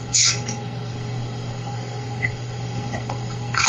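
Playing-size cards being handled: a short, papery swish of a card about half a second in and a light tap as a card is set down on the wooden table near the end. Between them, near silence with a faint low hum.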